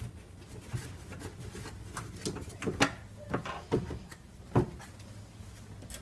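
Side panel of a MakerBot Replicator 3D printer being pulled off the frame by hand: a few light clicks and knocks, bunched together about two and a half to four and a half seconds in.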